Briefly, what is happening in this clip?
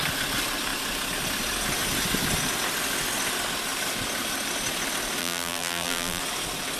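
Land Rover engine running steadily at low revs as the vehicle wades slowly through a river, over a steady hiss.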